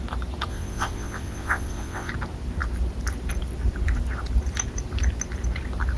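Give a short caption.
A cat eating dry kibble from a bowl: faint, irregular crunching and chewing, with a few sharper clicks.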